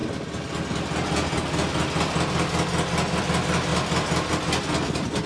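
Polaris Sportsman 600 ATV twin-cylinder engine idling steadily, its rough idle cured by a replacement carburetor.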